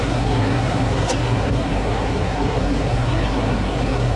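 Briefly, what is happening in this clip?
Egg rolls frying in oil in a nonstick pan, with a steady sizzle over a low hum.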